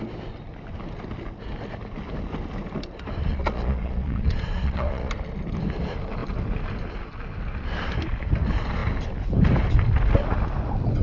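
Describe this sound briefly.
Mountain bike rolling along a dirt trail: tyre rumble and wind on the microphone.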